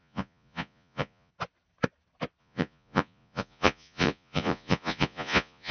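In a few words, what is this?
hoe digging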